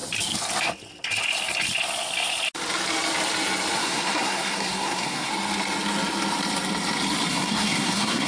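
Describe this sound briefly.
Water running into a container and filling it. A few clicks and knocks come first.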